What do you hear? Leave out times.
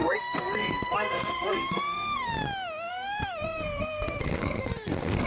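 Plymouth Neon rally car's four-cylinder engine heard from inside the cabin, driven hard.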